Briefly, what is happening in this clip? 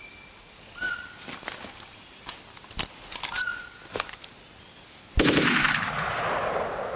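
Film battle soundtrack: a quiet stretch of scattered clicks, short high chirps and a steady high tone.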